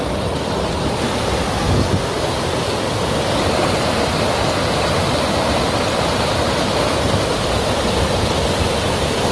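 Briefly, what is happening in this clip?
River rapids: water rushing steadily through a shallow, rocky run of river.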